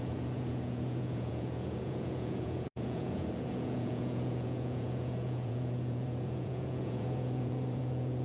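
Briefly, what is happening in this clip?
Beechcraft Baron's twin piston engines and propellers droning steadily in flight, heard inside the cabin.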